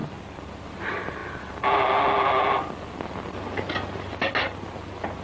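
Electric servant's call buzzer sounding: a faint short buzz, then a loud steady buzz lasting about a second. A few sharp clicks follow near the end.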